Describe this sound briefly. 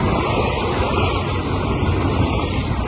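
Intermodal freight train's container wagons rolling past at speed, a steady rumble and rush of wheels on rail.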